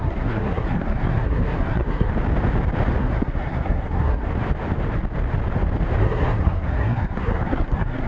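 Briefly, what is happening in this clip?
Steady wind rush on a motorcycle's camera microphone at expressway cruising speed, mixed with engine and tyre noise, with no change in speed or load.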